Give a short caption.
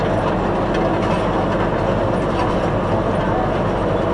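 John Deere 6105 RC tractor's 4.5-litre four-cylinder diesel engine running steadily while pulling a seed drill across the field. It is heard first close up from the cab.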